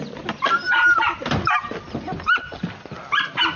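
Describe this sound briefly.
Dogs barking and yelping in quick high-pitched runs.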